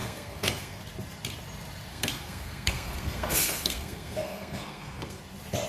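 Wire skimmer clanking and scraping against a steel wok as greens are tossed over the flame, in irregular sharp knocks, with a short burst of hissing sizzle about three seconds in.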